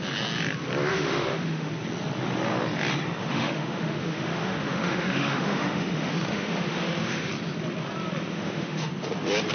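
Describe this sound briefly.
A pack of off-road dirt bikes riding away from a mass race start, many engines running together in one loud, continuous din, with spectators' voices mixed in.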